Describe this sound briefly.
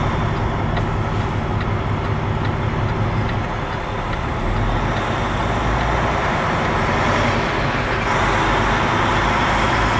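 Semi-truck's diesel engine running at low speed, heard from inside the cab as the truck creeps forward.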